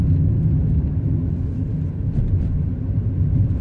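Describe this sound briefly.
Car driving along a mountain pass road, heard from inside the cabin: a steady low rumble of engine and tyres.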